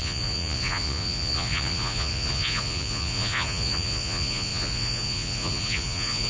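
Insects chirring in a steady, high, unbroken drone, with a few faint soft clicks of someone eating rice and meat by hand.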